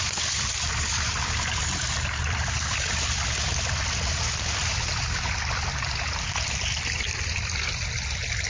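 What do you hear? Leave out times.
Irrigation water running and trickling into a flooded rice paddy through a newly opened field inlet, a steady wash of flowing water.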